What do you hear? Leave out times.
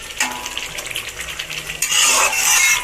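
A metal spatula stirring and scraping fish curry in a metal kadai over a steady sizzle of the simmering gravy.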